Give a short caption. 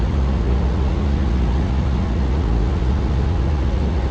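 Cessna 172's piston engine and propeller droning steadily in the cockpit on final approach to landing.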